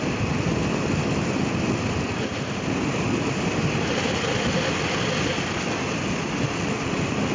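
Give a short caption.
Inline skate wheels rolling on asphalt with wind rushing over the microphone: a steady, dense rushing noise.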